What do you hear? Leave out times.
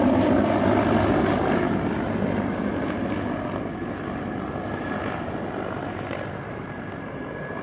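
Mil Mi-17 twin-turbine military helicopter flying low past: a rotor beat with a high turbine whine.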